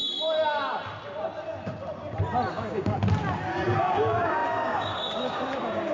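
Futsal game in a sports hall: players shouting to each other, with the ball knocking on the wooden floor. A referee's whistle sounds briefly twice, just after the start and again near the end.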